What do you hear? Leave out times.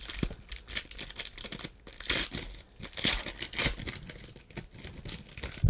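Foil wrappers of Prizm basketball card packs crinkling and tearing as they are ripped open by hand, in irregular rustling bursts.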